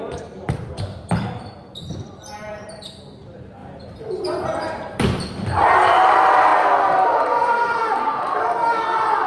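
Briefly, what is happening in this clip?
Volleyball rally in a gym: the ball smacks sharply again and again as it is served, passed and hit, echoing in the hall.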